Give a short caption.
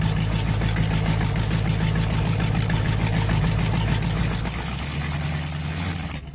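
Demolition derby truck's engine idling steadily, heard from inside the stripped cab.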